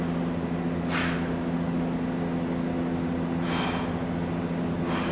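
A weightlifter's short, sharp breaths, three of them, while holding a loaded barbell through shrugs, over a steady low hum.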